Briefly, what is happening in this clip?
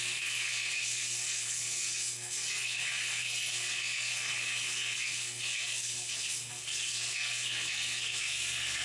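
A gouge cutting into a large poplar blank spinning on a big wood lathe, more than three feet across. It tears off thick ribbons of shavings with a steady, loud hiss, over a steady low hum from the lathe.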